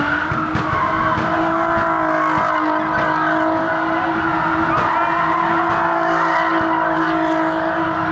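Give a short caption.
A car engine held at high revs while the tyres spin and squeal.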